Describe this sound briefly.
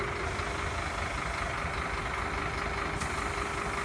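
Scania P270 truck's diesel engine idling steadily, with a steady whining tone running over it.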